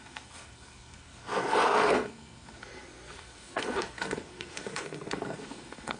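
Plastic ball in the track of a circular cardboard cat scratcher toy, batted around by a cat's paws: a loud rolling rush about one and a half seconds in, then a string of clicks and knocks as it is pawed.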